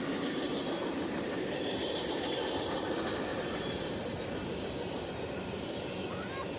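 Freight train's open-top gondola cars rolling past on steel wheels: a steady rumble and rattle over the rails, with faint high wheel squeals now and then.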